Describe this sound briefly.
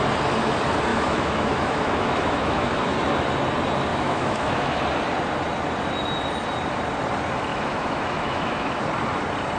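Heavy diesel vehicle engine running steadily in a continuous rumble.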